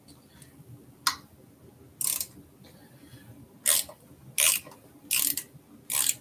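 Ratchet wrench clicking in seven short strokes, roughly one a second, as the bike's handlebar stem bolts are tightened to line the front wheel up straight.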